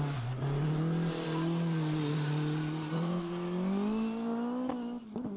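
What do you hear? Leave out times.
A racing car's engine at full throttle, accelerating hard: its pitch climbs and drops back again and again as it changes up through the gears.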